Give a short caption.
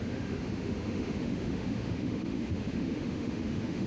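Muddy floodwater rushing in a fast torrent, a steady deep rushing noise.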